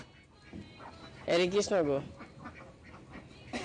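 A woman's loud, drawn-out herding call to domestic ducks, about one and a half seconds in, with soft duck quacks around it.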